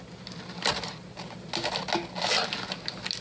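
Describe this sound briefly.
Aluminium foil crinkling, with light knocks and scrapes, as silicone pinch mitts grip a foil-wrapped meatloaf in a pressure cooker's metal inner pot. The sounds come in short, scattered bursts over a faint low hum.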